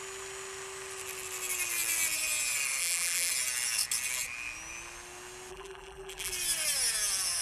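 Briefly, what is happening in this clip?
Dremel rotary tool cutting through a metal swage clamp on a CV joint boot. The motor whines between three spells of harsh grinding as the wheel bites the clamp.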